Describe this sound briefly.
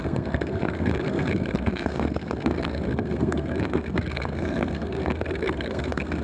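Bicycle riding on asphalt: a steady rumble of tyres and road with wind on the microphone, and frequent small rattles and clicks all the way through.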